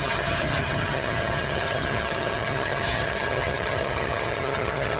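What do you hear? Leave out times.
Tractor engine running steadily while it pulls a mulch-film maize planter, with a steady whine from the machinery over the engine.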